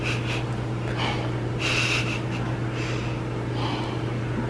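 A person breathing audibly through the nose in several short, soft puffs, the strongest about one and a half seconds in, over a steady low hum.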